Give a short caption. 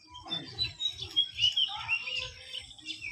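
White-throated fantail and other small songbirds chirping and singing in repeated bursts of quick, high notes, with a faint steady high whine underneath.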